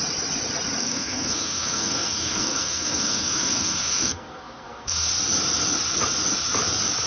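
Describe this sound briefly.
Airbrush spraying paint onto a wooden crankbait: a steady airy hiss in several spells, each cutting off abruptly.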